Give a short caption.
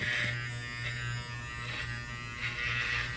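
Electric hair clippers running with a steady buzz, pushed through thick, curly hair.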